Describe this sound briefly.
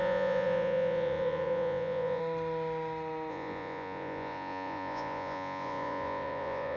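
Outdoor tornado warning siren winding down: its several tones slide slowly and steadily lower in pitch together as the rotor coasts to a stop.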